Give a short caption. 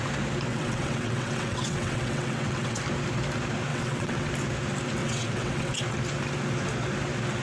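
A dog chewing crunchy pieces of pechay (Chinese cabbage) stem: a few faint, scattered crunches.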